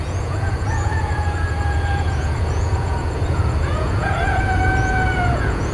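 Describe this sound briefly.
Roosters crowing several times.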